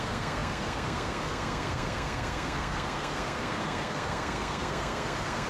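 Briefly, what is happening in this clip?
Heavy rain pouring steadily.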